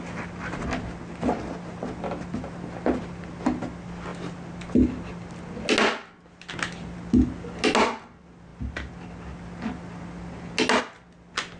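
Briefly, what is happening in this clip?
Manual staple gun firing staples through upholstery fabric into a wooden table frame.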